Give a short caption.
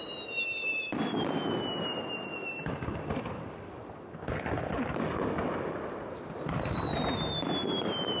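Fireworks display: aerial shells bursting in a steady string of sharp bangs.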